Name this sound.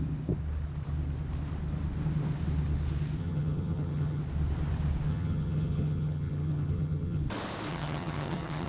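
boat engine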